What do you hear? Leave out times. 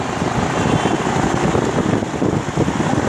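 City street traffic heard from a moving vehicle.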